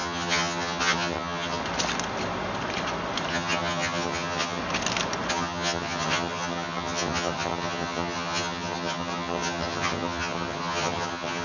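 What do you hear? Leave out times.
Crumpled aluminium foil crinkling and crackling in irregular bursts as hands pinch and unfold the edges of a foil packet, over a steady background hum.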